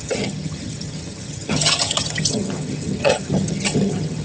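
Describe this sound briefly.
A milky dog-food mixture being stirred with a metal rod in an aluminium pot as milk is mixed in, the liquid sloshing and splashing in several short bursts.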